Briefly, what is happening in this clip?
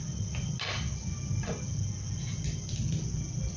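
Tools and small objects knocking and clicking as they are handled and set down on a wooden workbench.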